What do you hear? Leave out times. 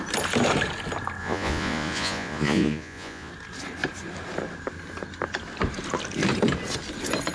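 A chain pickerel thrashing in a landing net as it is lifted from the water onto a plastic kayak.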